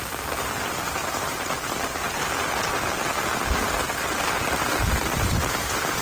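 Steady heavy rain falling and pattering on an umbrella held overhead, with a few brief low rumbles about three and a half seconds in and again near the end.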